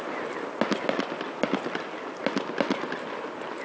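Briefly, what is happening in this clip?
Fireworks display.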